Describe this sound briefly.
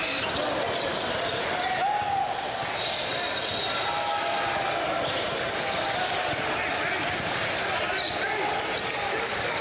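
Basketball game sounds in a gym: balls bouncing on the hardwood court among a steady hubbub of players' and spectators' voices.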